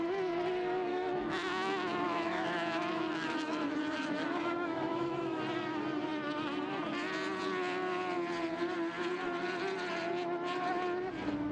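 Race UTV engines running at high, fairly steady revs, the pitch wavering slightly with the throttle.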